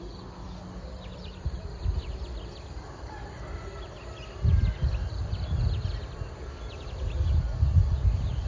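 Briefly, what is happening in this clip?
Outdoor rural ambience.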